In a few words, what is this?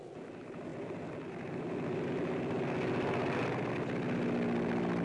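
airplane engine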